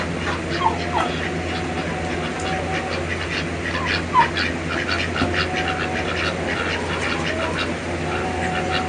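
Ducks and turkeys in a pen giving a few short high calls, with a run of quick clicks and rustles in the middle, over a steady low hum.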